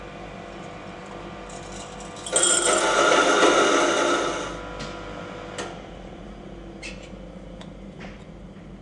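Electric laboratory seed mill running with a steady hum, then grinding seeds loudly for about two seconds before the motor winds down. A few light clicks and knocks follow as the metal collection cup is handled.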